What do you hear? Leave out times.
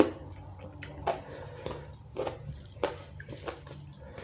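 A hand squeezing and mixing bhuna khichuri rice with chicken curry on a steel plate: irregular wet squishes and sticky clicks.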